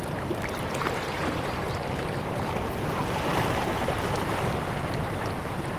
Tide, sound of the waves
Zoom H2n MS +XY